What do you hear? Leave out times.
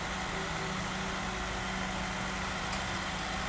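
John Deere 595D wheeled excavator's diesel engine running steadily as it digs and loads rubble, with a few sharp knocks from the bucket working the brick rubble.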